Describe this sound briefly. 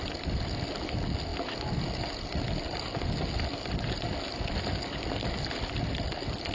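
Wind buffeting the microphone of a GoPro Hero2 while a full-suspension mountain bike rolls over a gravel forest road, with tyre crunch and many small clicks and knocks from the bike and stones.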